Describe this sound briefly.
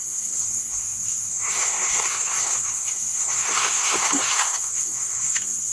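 Steady high-pitched drone of forest insects.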